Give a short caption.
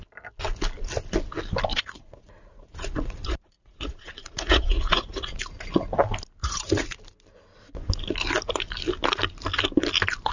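Close-miked crunchy biting and chewing of food, in stretches of crackling chews broken by several brief silences.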